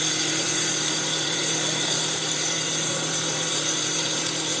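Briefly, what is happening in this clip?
Saw blade on a CNC wood lathe cutting into a wooden baseball bat blank spinning at 3000 RPM, taking a 3 mm pass.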